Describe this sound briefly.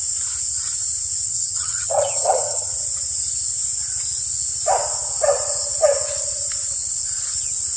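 A dog barking.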